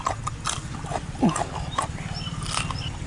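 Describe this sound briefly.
Close-miked chewing and lip-smacking of a man eating rice by hand, a run of wet mouth clicks at an irregular pace over a low steady rumble.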